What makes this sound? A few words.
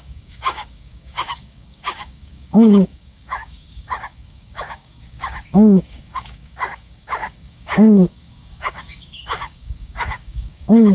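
coucal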